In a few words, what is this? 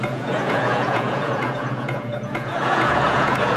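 audience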